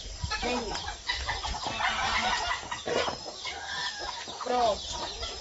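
Chickens clucking: scattered short calls over a faint farmyard background.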